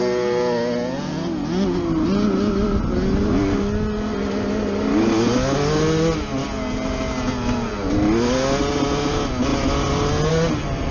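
Two-stroke dirt bike engine heard from the rider's helmet as he pulls away, revs climbing and dropping back several times as it shifts up through the gears.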